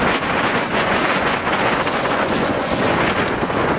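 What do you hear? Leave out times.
Loud engine noise with wind buffeting the microphone.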